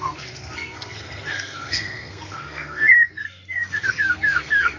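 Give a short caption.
Caged songbird singing two phrases, each a quick falling run of about eight clear whistled notes.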